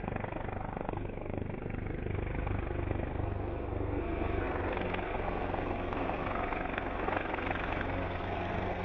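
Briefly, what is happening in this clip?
Helicopter rotor and turbine running steadily as it carries a steel pylon section on a long line.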